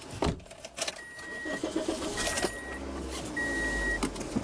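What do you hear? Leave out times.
Steam locomotive letting off steam.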